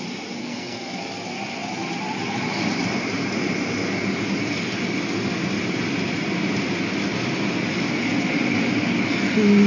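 Automatic car wash heard from inside the car: a steady rush of water and foam spray with the cloth strips swishing over the bodywork, growing slowly louder. Near the end a brief steady humming tone stands out as the loudest sound.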